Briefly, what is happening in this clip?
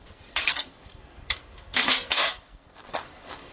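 Snow Peak IGT table being assembled: top panels and a wire basket set into its aluminum frame, giving a string of sharp knocks and clatters, several in quick runs, over a low rumble of wind on the microphone.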